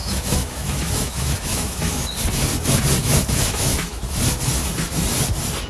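Paint roller rolling white paint onto a rough stable wall, a repeated wet rubbing sound with each back-and-forth stroke.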